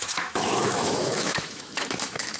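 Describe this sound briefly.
Skateboard wheels rolling over rough asphalt and concrete.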